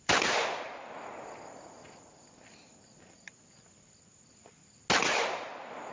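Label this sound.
pistol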